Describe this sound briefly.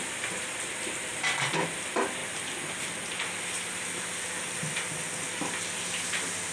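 Hot oil sizzling steadily in a kadhai as pooris deep-fry.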